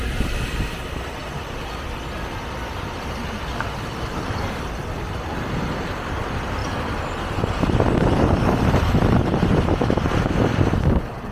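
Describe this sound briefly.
Road and engine noise of a vehicle driving along a highway.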